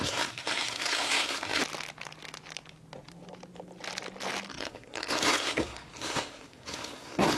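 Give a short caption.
Clear plastic packaging bags crinkling and rustling as they are handled, in bursts with short pauses.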